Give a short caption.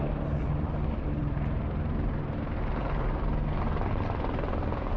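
Helicopter flying nearby.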